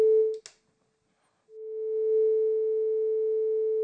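Frap Tools BRENSO analog oscillator playing a steady single-pitch tone through the mixer as its patch cable is plugged in. It cuts off with a click about half a second in, then swells back in and holds.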